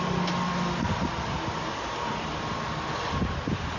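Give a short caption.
Rear-loader garbage truck at work: a cart clattering and banging against the hopper as it is tipped.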